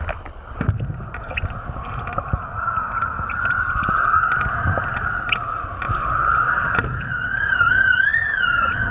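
Wind rushing over an action camera's microphone while a kiteboard planes across shallow water, a steady rushing hiss and rumble. A whistling tone rises and falls in pitch for a couple of seconds near the end.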